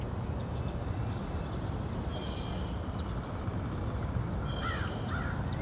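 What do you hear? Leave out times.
Birds calling: two runs of short chirps and a few harsher, buzzy calls, over steady wind noise.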